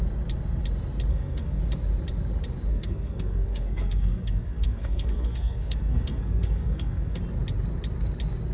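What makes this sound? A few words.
seatbelt warning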